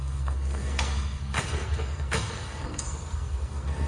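Sharp metallic clicks and knocks, four clear ones roughly two-thirds of a second apart, from work on a pickup truck's front suspension as a floor jack pushes the lower control arm up to seat a new lowering spring. A steady low hum runs underneath.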